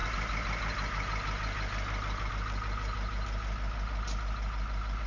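Old Ford dump truck's engine idling steadily, running smoothly: it "purrs like a kitten".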